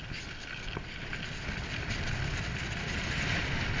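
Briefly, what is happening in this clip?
Wind rushing over an action camera's microphone, with tyre rumble from a mountain bike rolling fast downhill and scattered clicks and rattles from the bike.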